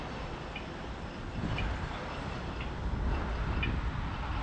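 Low, steady rumble of riding a bicycle through city streets, with wind and rolling noise. It grows louder about three seconds in, and a faint tick comes about once a second.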